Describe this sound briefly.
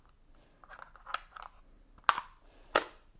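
Scattered clicks, taps and light rustling of small objects being handled and set down on a desk.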